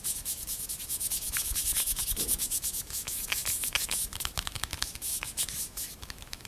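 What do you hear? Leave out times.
Fingernails tapping and scratching on a plastic laptop power-adapter brick: a rapid run of sharp clicks.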